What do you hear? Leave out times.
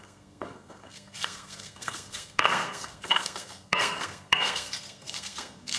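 Stone pestle (ulekan) pounding and grinding shallots, garlic and salt in a stone mortar (cobek) to make a spice paste.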